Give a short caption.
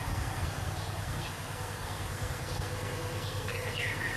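Outdoor ambience of small songbirds chirping in short, repeated calls throughout, over a steady low hum.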